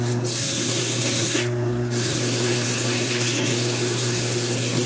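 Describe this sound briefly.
Lathe motor running with a steady hum while sandpaper is pressed against a spinning metal V-belt pulley, giving a hissing sanding sound. The sanding stops and restarts several times.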